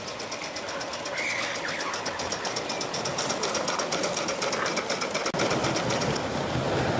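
Gauge 1 live-steam model locomotive running with a fast, even chuffing exhaust beat. A little past halfway this gives way to the louder rolling rumble of a goods train's wagons passing along the track.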